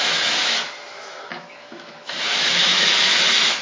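Electric hand drill running as it bores shallow alignment holes into a composite mold, in two runs: the first stops about a second in, and a second run of about a second and a half comes near the end.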